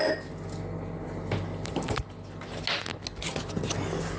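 A metal utensil clinking and scraping against a cooking pot: about half a dozen scattered clinks, the loudest just after the start, over a low steady hum.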